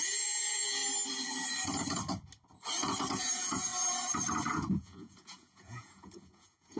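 A power drill driving screws into the wooden bed frame, in two runs of about two seconds each, with a short pause between them. Light knocks of wood follow.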